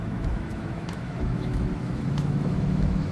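A car engine running close by, its low steady hum building through the second half, over a low outdoor rumble, with a couple of faint light clicks.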